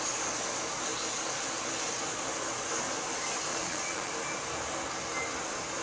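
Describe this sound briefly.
Metal lathe running with a large metal workpiece spinning in the chuck: a steady machine hum with a couple of steady tones under a hiss.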